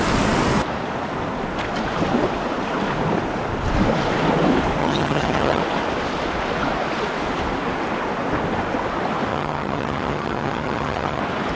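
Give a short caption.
Whitewater rapids rushing around a kayak close to the boat.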